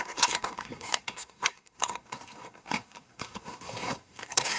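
Plastic packaging tray being worked out of a small model's box: irregular sharp clicks, crackles and rustles, busiest near the end.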